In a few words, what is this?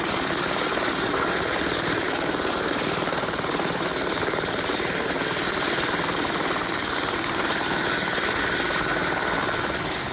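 helicopter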